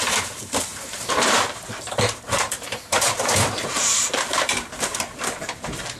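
Plastic bread bags crinkling and rustling in irregular bursts as they are snatched up and carried, with a few dull knocks and bumps.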